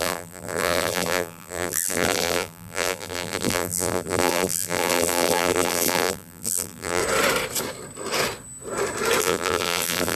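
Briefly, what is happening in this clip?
Redcat Gen8 RC rock crawler with a 20-turn Axial brushed motor crawling over wooden boards and cinder blocks. The motor and gearbox run in short spurts that stop and start with the throttle, and the tyres rub and scrape on wood and concrete.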